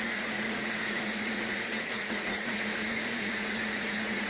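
A stick blender's motor running steadily on its mini chopper bowl at a constant pitch, blending onion, garlic and ginger into a near-liquid paste.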